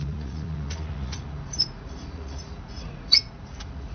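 Rusty steel threads of a Clayton & Lambert blowtorch's rod squeaking and clicking in short, sharp, high chirps as the rod is screwed by hand into its threaded fitting, about seven times, the loudest near the end.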